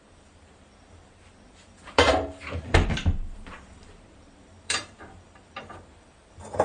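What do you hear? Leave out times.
Kitchen bowls and utensils being handled on a counter: sharp clinks and knocks of ceramic and glass scattered through, with a few longer, duller handling noises in between.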